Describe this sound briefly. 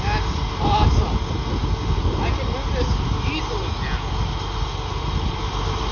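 Truck engine running steadily to power a truck-mounted hydraulic crane as it lowers a load.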